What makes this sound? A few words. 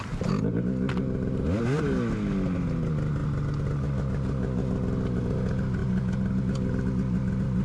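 snowmobile engine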